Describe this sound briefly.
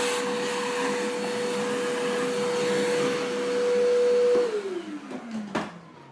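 Shop vacuum running steadily with a high whine over a rushing hiss, with scattered rattles as it sucks drill shavings out of the generator housing.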